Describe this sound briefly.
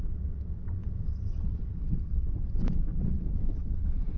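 Car cabin noise while driving: a steady low rumble of engine and road.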